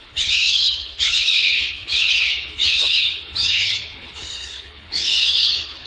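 Baby macaque screaming in distress while an adult macaque grips it: about seven shrill screams in a row, each under a second, the last one cut short.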